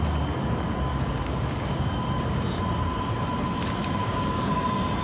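MBTA Green Line light-rail train approaching: a steady rumble of wheels on the rails with a steady whine that grows louder as the train nears, and a faint click or two.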